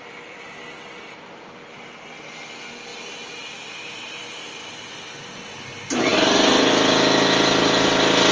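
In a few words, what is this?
air compressor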